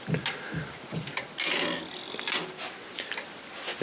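Home-made longcase clock movement ticking faintly on a test stand, about one tick a second. A brief, louder rustle comes about one and a half seconds in.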